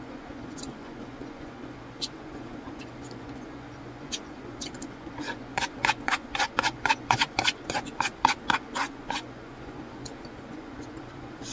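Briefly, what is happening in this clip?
Close-miked chewing and mouth sounds of someone eating noodles.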